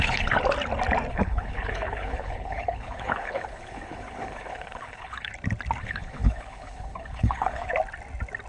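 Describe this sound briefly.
Water sloshing and gurgling around a camera held under the sea surface, with a few sharp knocks along the way.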